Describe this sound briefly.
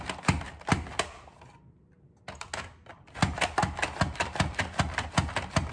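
Pampered Chef Rapid Prep Mandoline slicing zucchini and yellow squash: the food holder is pushed down over the blade in quick, rhythmic strokes, each a sharp click, in four runs with short pauses between them.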